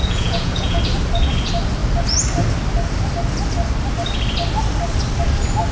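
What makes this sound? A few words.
bird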